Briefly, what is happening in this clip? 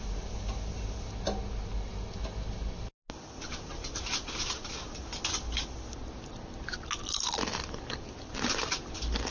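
Tortilla chips from a plate of nachos crunching as they are broken off and bitten, with close-up chewing.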